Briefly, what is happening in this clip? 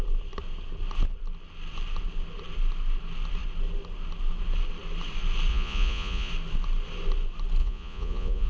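Wind buffeting the helmet camera's microphone on a fast downhill mountain bike descent, over a steady low rumble of knobby tyres on a dirt trail. Frequent short rattles and knocks from the bike as it runs over roots and bumps.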